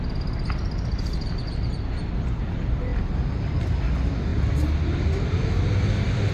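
Steady low rumble of distant town traffic. From about halfway through, a vehicle engine rises slowly in pitch as it speeds up.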